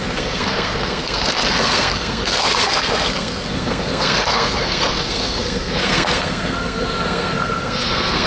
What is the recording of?
Soundscapes > Nature
Panormos Bay early morning atmosphere, boats, seashore
Early morning field-recording in Panormos Bay, Tinos, Greece. Fishermen can be heard starting their motors as they're setting out to sea to collect the nets they cast the night before. Some birds and the occasional rooster can be heard as well. This 16-bit recording was captured using an Olympus LS-11 linear PCM recorder.
Bay, beach, boats, fishermen, lapping, Mediterranean, motors, Panormos, roosters, sea, shore, surf, water, waves